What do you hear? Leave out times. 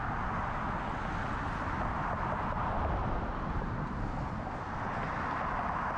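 Car driving through city streets: steady tyre and road noise over a low rumble.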